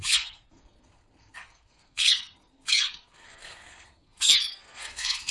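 Rose-ringed parakeet giving short, harsh squawks: single calls about a second apart at first, coming faster and running together near the end.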